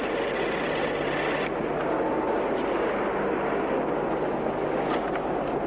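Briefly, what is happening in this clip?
Steady, loud background noise with a faint low hum and no speech: the ambience of a large hall as picked up by an old camcorder's built-in microphone.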